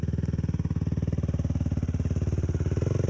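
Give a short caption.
Quad bike engine running loud and close under throttle, with a dense, even pulse.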